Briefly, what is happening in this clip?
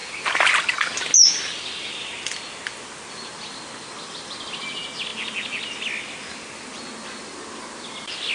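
Common kingfisher calling: three shrill, piercing high whistles, each preceded by a quick run of sharp notes, over small songbirds singing softly in the background.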